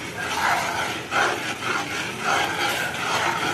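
Metal spatula scraping and stirring a thick sauce around a stainless steel wok, in repeated strokes about two a second.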